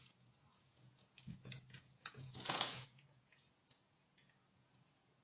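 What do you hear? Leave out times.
Tiny cubes of grid-cut soap crackling and clicking as a utility knife blade scrapes them off a scored soap block, the loose cubes pattering onto the pile.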